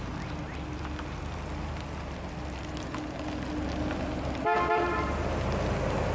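A car horn toots twice in quick succession about four and a half seconds in, over the low, steady running of a 1957 Buick Roadmaster's 364 cubic inch V8. The engine grows louder near the end as the car drives up.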